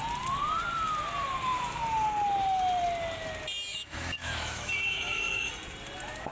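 Fire engine siren wailing: the pitch climbs for about a second, then falls slowly for about three. The sound breaks off briefly about three and a half seconds in, and a new rise begins near the end.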